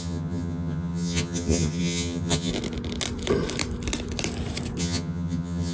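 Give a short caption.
Scattered clicks, scrapes and rustles of a VHS tape case being opened and handled, with paper tearing as an attached coupon rips.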